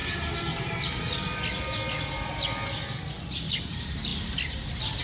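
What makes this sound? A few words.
bird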